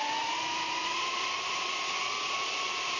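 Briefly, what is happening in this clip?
A small cinewhoop FPV quadcopter's four 1106 4500kv brushless motors and 2.5-inch ducted props whining, heard through the onboard camera's microphone.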